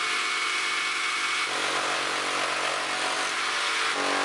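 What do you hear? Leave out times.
Worx Bladerunner tabletop saw running, its blade cutting through a wooden board, gritty and changing in pitch as the wood is fed.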